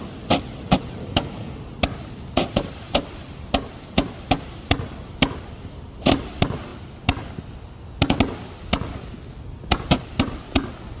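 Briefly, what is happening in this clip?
Roman candles firing.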